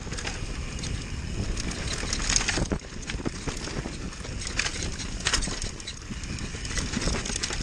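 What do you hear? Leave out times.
Downhill mountain bike descending a dirt trail: steady wind buffeting on the camera microphone and tyre noise on loose dirt, with frequent sharp knocks and rattles from the bike over bumps.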